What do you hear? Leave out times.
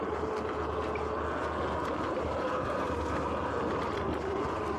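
Sur-Ron X electric dirt bike riding on a dirt singletrack: a faint motor whine that rises and falls a little with speed over a steady rushing noise, with a few scattered clicks and rattles.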